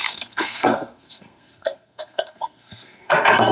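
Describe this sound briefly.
Kitchen containers, bowls and measuring cups being picked up and set down one after another on a paper-covered table.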